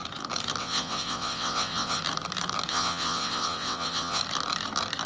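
Metal spoon briskly stirring a salad dressing in a small bowl: rapid, continuous clinking and scraping of the spoon against the bowl's sides, which stops just before the end.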